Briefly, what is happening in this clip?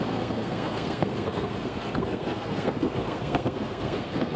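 Steady wind noise on the microphone and water rushing along the hull of a small aluminium boat under way, with a faint, even motor hum beneath.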